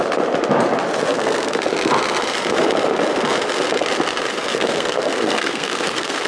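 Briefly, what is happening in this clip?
Fireworks: mortar shells and Roman candles going off in a dense, continuous stream of bangs and crackles.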